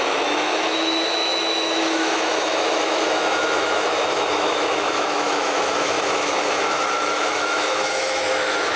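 Evolution EVOMAX chop saw with a 14-inch 80-tooth carbide-tipped metal-cutting blade running at full speed, miter-cutting through quarter-inch-wall square steel tubing. A steady cutting noise with a held whine, even throughout.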